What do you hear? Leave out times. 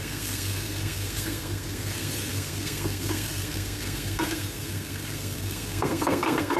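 Sliced chicken, bell peppers, onions and mushrooms sizzling in a stainless steel pan as they are stirred. A metal spatula scrapes and knocks against the pan now and then.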